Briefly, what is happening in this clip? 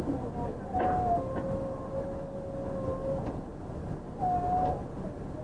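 Yui Rail 1000-series straddle monorail car with a Hitachi IGBT VVVF drive running, heard from inside the car: a steady rumble from the rubber tyres on the guideway and a few steady whine tones from the drive.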